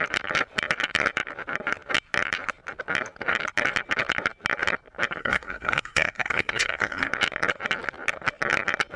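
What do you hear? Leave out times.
A GoPro camera hanging from a running dog's collar, its housing rattling and knocking continuously with the dog's movement over a loud rushing noise on the microphone.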